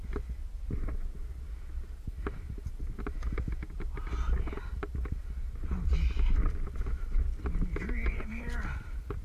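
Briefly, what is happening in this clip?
A climber's short breaths and wordless vocal sounds, with scattered clicks and scrapes of hands and climbing gear against rock, over a steady low rumble on the microphone.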